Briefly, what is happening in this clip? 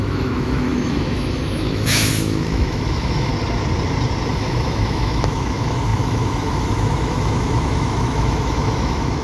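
City bus diesel engines running close by.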